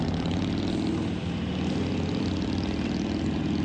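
Motorcycle engines running as the bikes ride off down the street, a loud, steady engine note that rises a little near the end.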